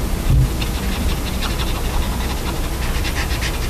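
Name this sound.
marker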